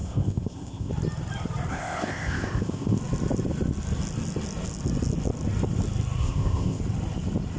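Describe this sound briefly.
Suzuki Gixxer 155's single-cylinder engine running as the bike rolls slowly, with wind on the microphone.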